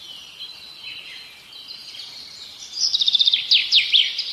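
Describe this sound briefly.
Canary singing.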